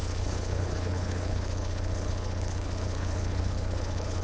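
AudioPipe TXX-BDC4-12 12-inch subwoofer in an SPL box playing a steady 30 Hz test tone: a deep, continuous drone with a fast, even pulsing.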